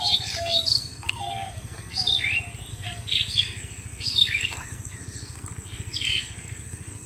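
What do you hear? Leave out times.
Birds chirping in the open.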